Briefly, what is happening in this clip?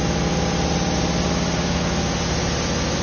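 Steady hum and rumble inside a Tobu Spacia limited-express train car, with a constant low droning tone from the car's onboard equipment.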